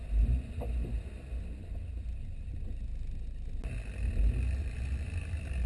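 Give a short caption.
Old Jeep driving along a rough dirt trail, picked up by a camera on its hood: a steady, uneven low rumble of engine and road, with occasional jolts from the bumps.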